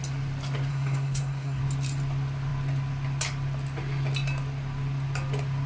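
Steel spoon clinking and scraping against a stainless steel bowl while fried gujiyas are turned in sugar syrup, a few light clicks scattered through, over a steady low hum.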